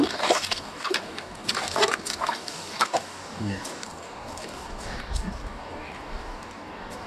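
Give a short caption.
Water splashing and sloshing in a series of short strokes as a freshly caught trout is handled at the surface of a shallow river, over the steady sound of running water.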